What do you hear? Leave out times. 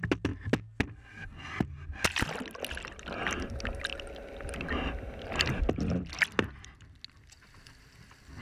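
A lobster boat running steadily, with repeated knocks and scrapes of gear handled at the rail and water sounds.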